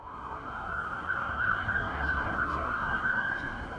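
Emergency vehicle siren: a wail that rises and levels off, crossed by quick up-and-down sweeps, over a low city rumble.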